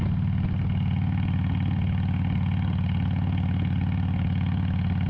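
Harley-Davidson motorcycle's V-twin engine running steadily at an even pitch, with no revving.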